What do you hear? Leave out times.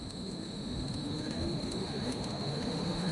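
Electric U-Bahn train running on the elevated line, growing louder, with a steady high whine and a lower motor whine rising in pitch as it gathers speed. Scattered sharp clicks and crackles sound throughout.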